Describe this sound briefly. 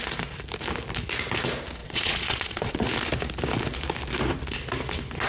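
Blocks of Picsil magnesium carbonate gym chalk being squeezed and crumbled by hand over a bed of broken chalk: a dense, irregular run of crunches and sharp snaps, with powdery crumbling between them.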